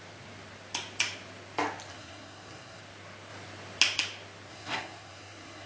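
Sharp clicks and knocks of a spatula against a glass jar and pot as thick plum butter is scooped into the jar: a few taps about a second in, a louder pair about four seconds in, and one more shortly after.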